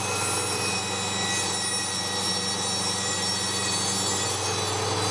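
Table saw running with a steady motor hum and high blade whine as its blade cuts through a thin board; the sound cuts off suddenly near the end.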